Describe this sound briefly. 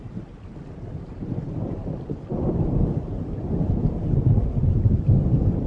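Storm ambience of steady rain with rolling thunder, used as the intro of a dark ambient track.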